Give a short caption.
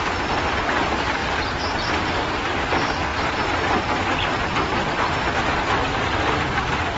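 Steady rushing outdoor background noise at an even level, with a few faint, short, high notes scattered through it.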